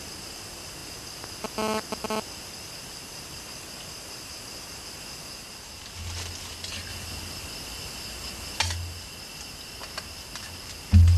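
Steady high-pitched chorus of night crickets, with a short pulsing call about one and a half seconds in. Several low thumps follow later, the loudest just before the end.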